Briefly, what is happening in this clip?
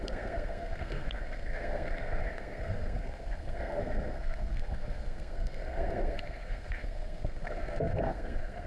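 Muffled underwater water noise picked up by an action camera held below the surface.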